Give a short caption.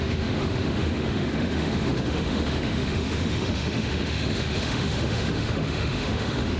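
Covered hopper cars of a freight train rolling past close by: a steady rumble and clatter of steel wheels on the rails.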